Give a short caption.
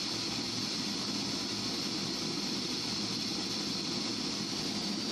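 LPG torch burner flame burning with a steady hiss and low rumble, its gas metered by a PID-driven proportional valve.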